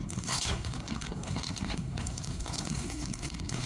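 Clear plastic wrapper of a sealed pack being peeled off its very sticky seal, crinkling and tearing in irregular crackles. Two sharper snaps stand out, about two-thirds of a second in and just after two seconds.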